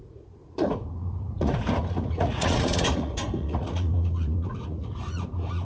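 Hydraulic lowrider suspension of a 1986 Nissan 720 pickup letting the raised front end down: a click about half a second in, then hissing and squeaking creaks for about two seconds, then a low steady hum.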